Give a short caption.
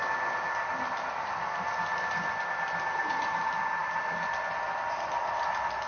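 Model freight train rolling along the layout track.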